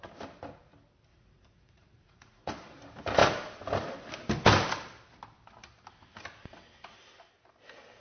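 Handling knocks and clunks of a sealed lead-acid battery and its cable connectors being settled into a hard plastic watertight dry box, with a cluster of loud thuds about three and a half to four and a half seconds in and lighter clicks and rustling around it.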